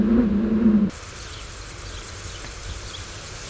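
High-pitched insect chirping in a fast, even pulse of about ten beats a second, coming in about half a second in, right as a low steady hum cuts off.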